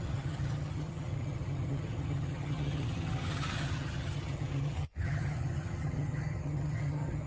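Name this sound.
rumble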